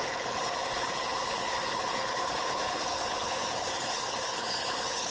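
Electric bench belt sander switching on, its motor spinning up with a quick rising whine and then running steadily, with the welded steel bracket held against the abrasive belt to clean up the weld.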